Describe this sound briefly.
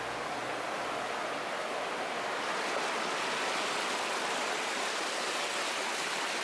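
Rushing white water of a rocky mountain stream, a steady wash of noise.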